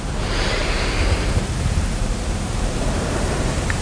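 Steady low hum in a quiet room, with a soft breath out about half a second in.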